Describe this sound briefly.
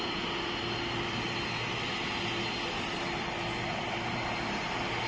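Boeing 747-400's four GE CF6-80C2 turbofan engines heard from beside the runway as the jumbo jet comes in to land: a steady jet rush with a low hum, growing gradually louder as it approaches.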